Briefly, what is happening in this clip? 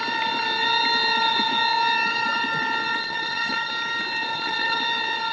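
A single held drone tone with a stack of overtones, steady and unchanging, over a faint crackly noise bed.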